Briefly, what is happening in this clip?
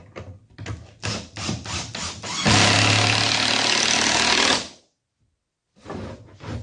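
DeWalt cordless impact driver driving a screw into a cedar slab: a few short taps on the trigger.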